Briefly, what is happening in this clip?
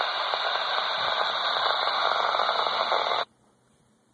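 Handheld amateur radio transceiver's speaker hissing with static while tuned to the ARISSat-1 satellite downlink.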